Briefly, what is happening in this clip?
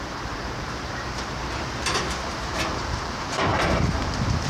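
A 1000-litre IBC tank in its galvanized steel cage being tipped upright onto its pallet: the metal cage and pallet knock and rattle against the asphalt.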